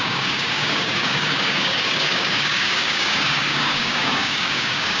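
Model trains running on a layout: a steady, even rattling hiss of many small wheels rolling over the metal track, with the faint hum of the locomotives' motors.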